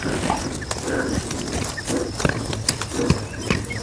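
Bark being stripped by hand from a lemon branch to make an air layer: small snaps, clicks and leaf rustle, with three sharper clicks in the last second and a half.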